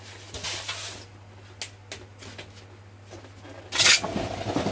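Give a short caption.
Cardboard box being opened and handled: scattered rustles, taps and scrapes of cardboard.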